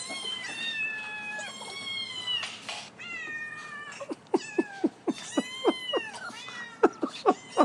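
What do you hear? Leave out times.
Recorded cat meowing played through a phone's speaker: one meow after another, many falling in pitch.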